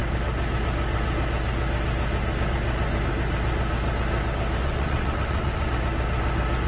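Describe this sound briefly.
A 2003 Ford Thunderbird's 3.9-litre V8 idling steadily.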